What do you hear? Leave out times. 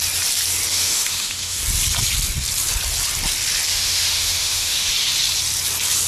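Garden hose pistol nozzle spraying water onto a horse's wet, soapy coat: a steady hiss of spray.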